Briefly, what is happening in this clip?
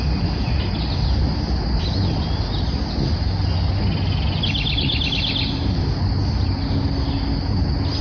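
Outdoor riverside ambience.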